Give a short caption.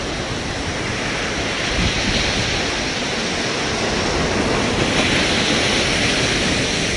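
Sea surf breaking on a sandy beach.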